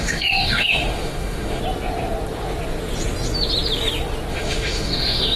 黑森林自行車道, 三條崙 Sihu Township - In the woods
Beside the woods, Wind Turbines, traffic Sound, Bird sound, Various bird tweets
Yunlin County, Taiwan, 8 May 2018